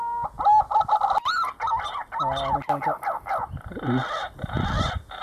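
Green pigeon (punai) calls: a run of wavering, fluty whistles, the first one rising in pitch.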